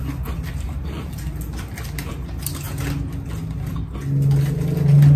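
Crunching of kettle-style potato chips being chewed, with crinkling of foil chip bags. A low steady hum swells for about a second near the end and is the loudest sound.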